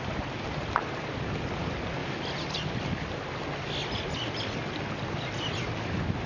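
Shallow rocky stream running steadily, with wind rumbling on the microphone. A few light splashes come about two to five seconds in as someone wades into the water.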